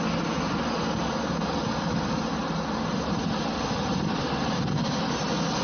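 A steady low rumble and hiss of outdoor engine noise, swelling and easing now and then, with no single clear event.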